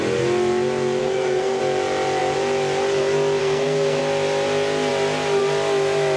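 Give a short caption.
Pulling-truck engines run hard at high revs while dragging a weight-transfer sled, heard in two separate pulls.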